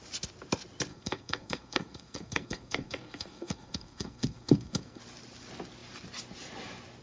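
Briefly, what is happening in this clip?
Light, irregular clicking and tapping of a thin plastic container and the tin can as finely ground powder is tipped and shaken out into the can.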